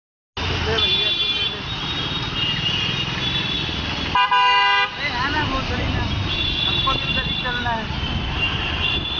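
Street traffic with vehicle horns honking: several short high toots, and one loudest horn blast about four seconds in, lasting about half a second. Traffic noise and people's voices around it.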